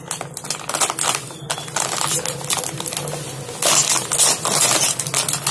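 Crinkling of a shiny plastic snack packet being handled and torn open: a dense, irregular crackle that is loudest about three and a half seconds in.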